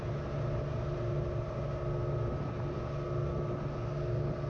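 Motorboat engine running steadily at an even pitch.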